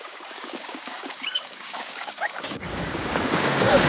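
River water splashing and churning around swimmers in life vests. The splashing is thin at first, then becomes loud and rushing from about three seconds in.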